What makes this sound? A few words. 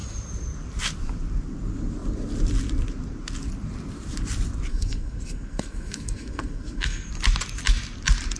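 knife chopping wood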